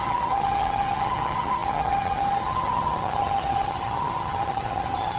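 Two-tone hi-lo siren of an emergency vehicle, alternating between two pitches about every half second and slowly fading.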